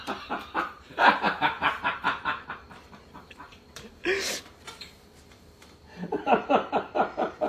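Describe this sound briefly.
Hearty, helpless laughter in long runs of quick ha-ha pulses.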